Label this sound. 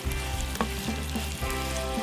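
frying onions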